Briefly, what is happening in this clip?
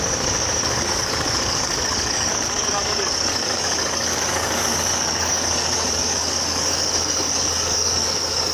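A vehicle engine idling with a steady low hum, and a constant high-pitched whine over it.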